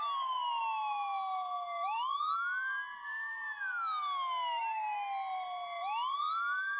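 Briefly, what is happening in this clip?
Ambulance siren wailing.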